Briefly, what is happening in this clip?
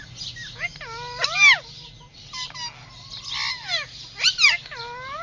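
Alexandrine parakeets calling in short, shrill chirps and squawks.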